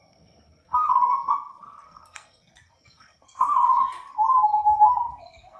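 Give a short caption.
Zebra doves (perkutut) cooing.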